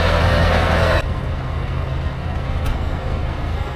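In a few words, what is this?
truck engine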